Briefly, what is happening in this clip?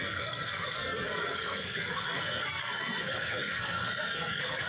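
Tall waterfall pouring into a rocky pool, with the stream running over stones: a steady, dense rush of falling water.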